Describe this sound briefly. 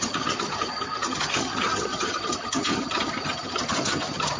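Motor-driven rotisserie grill's sprocket drive clattering as the spits turn, a steady run of metal clicks over a constant whine.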